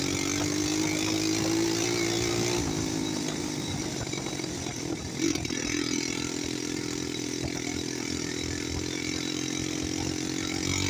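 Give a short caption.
ATV engine running while riding along a rough trail, the revs rising and falling, with knocks and rattles as it goes over bumps.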